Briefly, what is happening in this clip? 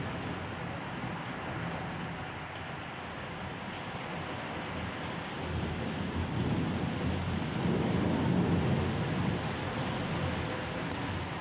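Heavy rain pouring steadily, with low rumbles of thunder swelling and fading several times.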